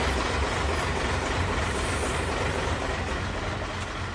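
Hino 500 dump truck's diesel engine idling, a steady low rumble heard inside the cab.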